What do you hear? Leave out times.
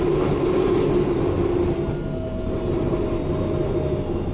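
Tram train running along the track, heard from inside the driver's cab: a steady rumble of the wheels on the rails, with faint steady tones over it.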